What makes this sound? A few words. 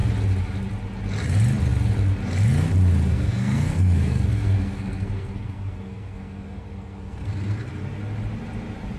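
truck engine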